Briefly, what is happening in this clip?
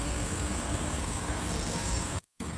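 Steady hiss of background noise with no distinct event.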